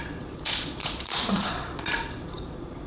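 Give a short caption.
Dungeness crab shell cracked and pulled apart by hand.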